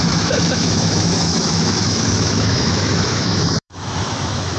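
Steady hum of a nearby motor vehicle's engine running, with an even background din. It drops out to silence for a moment near the end.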